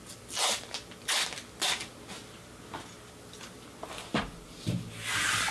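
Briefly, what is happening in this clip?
Three sharp knocks as cardboard card boxes are set down and shifted on a table.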